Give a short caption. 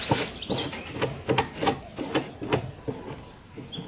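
A flat spreader scraping and rubbing wet wood glue across a plywood panel in quick repeated strokes. A bird chirps faintly in the background now and then.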